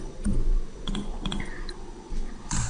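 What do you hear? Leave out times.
Typing on a computer keyboard.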